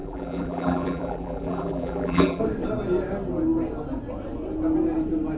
Mitte, Hannover, Deutschland - broyhanhaus (deele-stube)
broyhanhaus, kramerstr. 24, 30159 hannover
Hannover, Germany, 7 March 2015